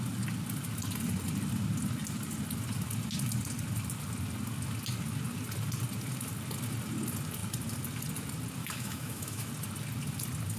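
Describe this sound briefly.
Rain falling, with scattered sharp drop ticks over a low, steady rumble.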